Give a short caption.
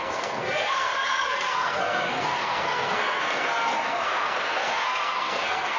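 Basketball game sound in a gym: a basketball dribbling on the hardwood floor, sneakers squeaking now and then, and spectators talking and calling out.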